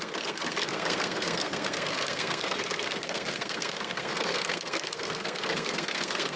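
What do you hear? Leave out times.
Heavy rain pouring down in a dense, steady patter of drops.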